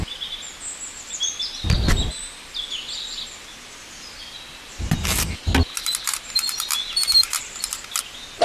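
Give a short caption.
Small plastic and metal parts clicking and rattling as a miniature cultivator is pinned onto a toy tractor's spring-loaded hitch.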